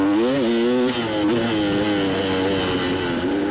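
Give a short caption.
2016 KTM 250 XC two-stroke dirt bike engine heard on board while ridden hard, its pitch climbing and falling over and over as the throttle is opened and shut.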